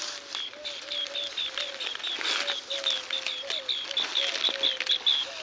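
Birds calling: a fast run of short, high, repeated notes, about four a second, starts about half a second in and stops near the end. Lower, curved calls sound alongside, with a few scattered clicks.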